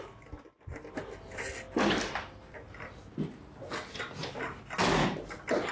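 A door being opened, heard as several short knocks and bumps in a quiet room, the loudest one about a second before the end.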